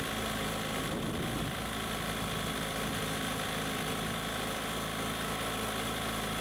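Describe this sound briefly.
A 15 hp Johnson/Evinrude outboard motor running steadily in a test tank, its propeller churning the tank water.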